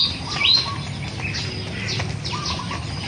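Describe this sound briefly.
Chickens clucking softly while feeding, with runs of short, high, falling chirps.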